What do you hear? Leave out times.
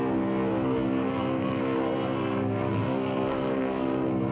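Ocean liner SS Liberté's whistle sounding one long, steady blast, deep and full of overtones.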